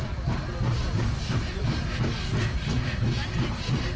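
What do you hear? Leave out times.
Steam locomotive working along the line, its exhaust chuffing in a steady, quick rhythm with a hiss of steam.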